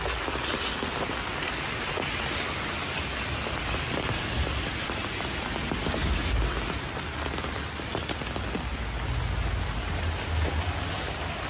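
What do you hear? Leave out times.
Steady light rain falling, with scattered drops ticking on nearby surfaces over a low rumble.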